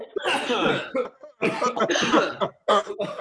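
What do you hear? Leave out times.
People coughing over and over in a dense run of short, loud coughs and hacks with brief gaps between them.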